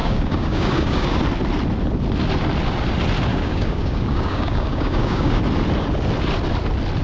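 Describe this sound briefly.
Wind rushing over the microphone of a snowboarder riding downhill, a steady low buffeting.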